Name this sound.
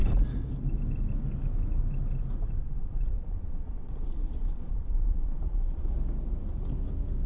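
police siren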